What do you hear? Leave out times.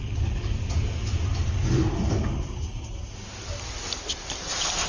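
Electric passenger lift (1 m/s, 320 kg capacity) running, with a steady low rumble from the moving car and scattered clicks and rattles.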